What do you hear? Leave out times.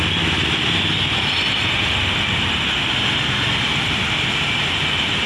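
Steady low rumble and hiss of road traffic passing beside the platform.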